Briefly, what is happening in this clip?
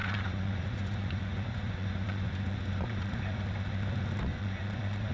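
Steady cockpit drone of the ATR 72-600's twin turboprops (Pratt & Whitney PW127M engines with six-blade propellers) in flight, a strong low hum over a rushing airflow noise.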